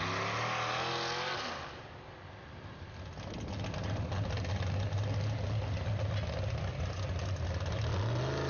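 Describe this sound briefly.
Mud trucks' engines revving hard through a mud pit, the pitch climbing and falling again and again as the throttle is worked, with several sudden short dips in the sound.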